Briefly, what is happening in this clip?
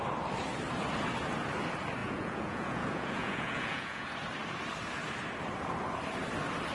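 Freight train of gondola and hopper wagons rolling across a steel truss railway bridge: a steady, even rushing rumble of wheels on the rails with no breaks.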